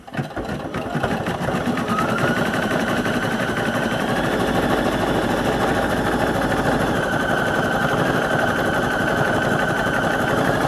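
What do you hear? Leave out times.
Home embroidery machine stitching at speed.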